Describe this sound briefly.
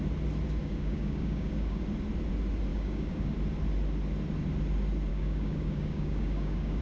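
Cabin noise inside a Boeing 737-800 taxiing at low power: a steady low rumble from its CFM56-7B engines with a constant low hum.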